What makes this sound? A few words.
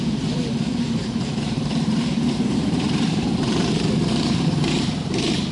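go-kart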